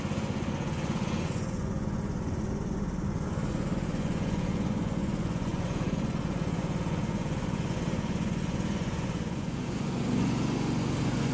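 Engine of a karakat, a homemade all-terrain vehicle on large low-pressure tyres, running steadily under load as it drives off-road. It gets louder about ten seconds in.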